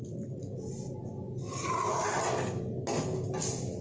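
Steel spoon stirring thick sambar in a metal kadhai: a scraping stretch of about a second midway, then a sharp clink of the spoon against the pan, over a steady low hum.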